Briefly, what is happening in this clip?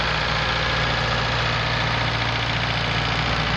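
1977 Ford 5600 tractor's four-cylinder diesel engine idling steadily.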